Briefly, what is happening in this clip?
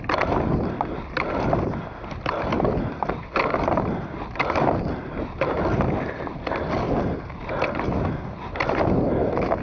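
Fischer cross-country skis skating over groomed snow.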